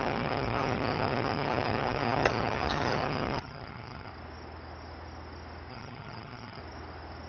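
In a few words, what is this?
ambient noise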